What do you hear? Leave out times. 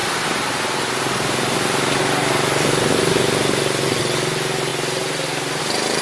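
A motor vehicle engine running with a steady hum that shifts slightly in pitch, over a constant rushing noise.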